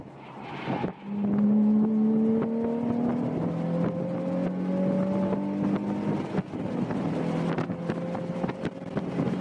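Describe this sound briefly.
A Nissan 350Z's 3.5-litre V6 heard from inside the cabin at track speed, over road and wind noise. The engine note eases off as the car slows through a corner.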